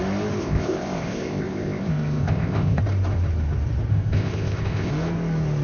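A 2.7-litre engine running, revved twice: a slow rise and fall in pitch about a second in, and a shorter one near the end, settling back to idle between them.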